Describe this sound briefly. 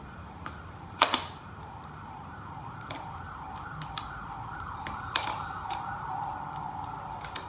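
Scissors cutting a thin, rigid clear plastic container: a series of sharp, irregularly spaced snaps and cracks as the plastic gives.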